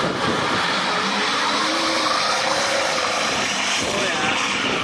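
Ford 6.4 L Power Stroke twin-turbo V8 diesel pickup, on an aftermarket tune with a relocated exhaust, pulling away under hard throttle: a loud, steady rushing roar with the revs gliding up and down a couple of times.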